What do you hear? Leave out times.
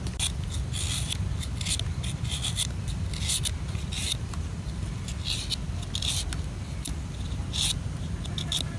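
A knife slicing a peeled root into thin shreds.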